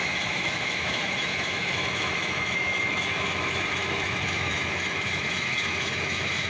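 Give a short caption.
Rice combine harvester running steadily as it cuts and threshes standing rice: a constant engine and machinery din with a steady high whine.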